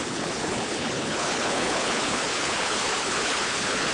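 Sea surf breaking and washing over a rocky volcanic shore: a loud, steady rushing noise.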